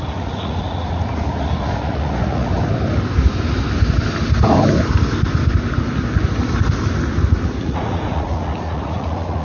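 A vehicle driving past on a city street, getting louder toward the middle and fading away near the end, with low thumps along the way.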